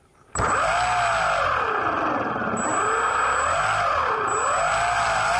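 A model T-28 airplane's motor and propeller start suddenly under half a second in and run loud at high throttle for the takeoff roll, with a high whine and a pitch that wavers up and down.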